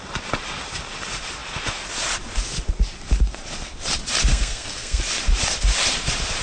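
Nylon down booties and down-filled sleeping gear rustling and crinkling as they are handled and pulled on, with soft thumps of the gear against the body. The rustling grows busier about halfway through and cuts off abruptly near the end.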